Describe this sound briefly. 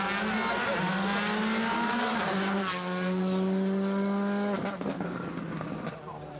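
Rally car accelerating hard past.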